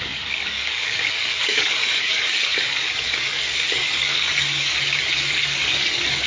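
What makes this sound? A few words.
frying food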